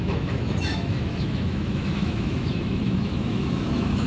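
Brake lathe running with a vented brake disc mounted for resurfacing, a steady low mechanical rumble.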